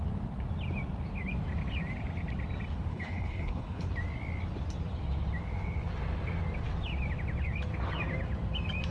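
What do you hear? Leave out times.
Songbirds chirping and singing over a low steady rumble.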